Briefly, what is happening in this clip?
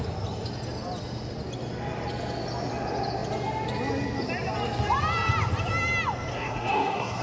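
Live basketball game in a gymnasium: a ball dribbled and bouncing on the wooden court, and sneakers squeaking in short high squeals, over the hall's constant din of spectators and players talking and calling out.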